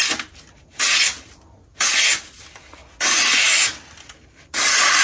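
A freshly sharpened knife with a 1000-grit edge slicing into a sheet of paper in five short rasping cuts, the last two longer. The edge bites in with no effort, a sign that it is extremely sharp.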